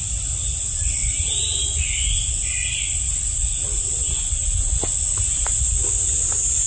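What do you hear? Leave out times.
Steady high-pitched drone of insects in summer woodland.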